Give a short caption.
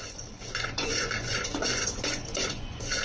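A metal utensil clinking and scraping against metal cookware, as in stirring: several sharp, irregularly spaced clinks, each with a short ring.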